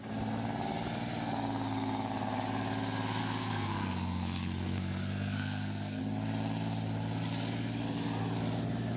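Olifant main battle tank's V12 diesel engine running loud as the tank drives past, its deep note dropping to a lower pitch about three and a half seconds in.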